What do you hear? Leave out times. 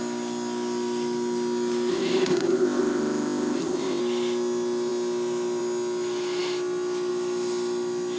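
Steady electrical machinery hum in a yacht's engine room, several pitched tones held level without change.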